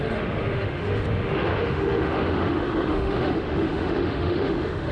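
Airliner flying over, its jet engines making a steady, continuous noise.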